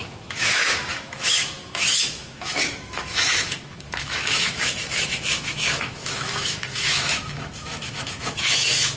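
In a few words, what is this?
scraper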